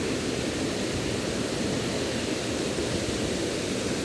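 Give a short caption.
A tall waterfall's plunging water, a steady, even rushing roar.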